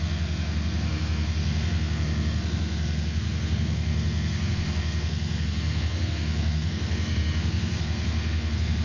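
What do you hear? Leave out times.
Motorboat engine running steadily under way: a loud, even, low drone with a constant hiss above it.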